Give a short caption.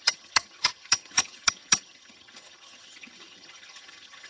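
Heavy knife splitting and scraping green bamboo into strips: a fast, dense run of sharp cracking and scraping strokes.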